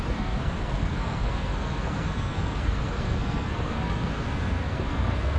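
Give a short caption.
Steady road traffic noise from cars on the avenue alongside, a continuous low rumble.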